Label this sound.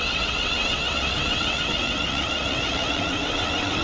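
electric train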